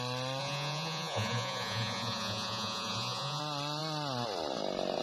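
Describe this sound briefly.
Stihl chainsaw cutting into a teak trunk, its two-stroke engine note repeatedly dipping and recovering as the chain loads up in the cut.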